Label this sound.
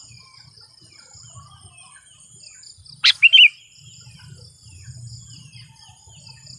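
bulbul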